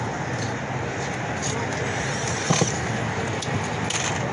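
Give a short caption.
Steady outdoor background noise.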